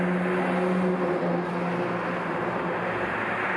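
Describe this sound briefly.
Street traffic ambience: a steady rush of passing vehicles with an engine's low hum.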